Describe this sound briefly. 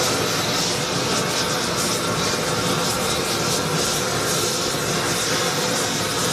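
Propane torch burning with a steady, loud rushing noise, preheating a copper model boiler for silver soldering.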